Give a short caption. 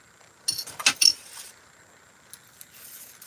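Small metal jewelry pieces being handled, clinking and jangling against one another.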